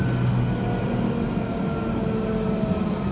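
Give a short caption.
London Underground 1992 Stock Central Line train running on open track, heard from inside the carriage: a steady rumble with a motor whine that falls slowly in pitch as the train slows.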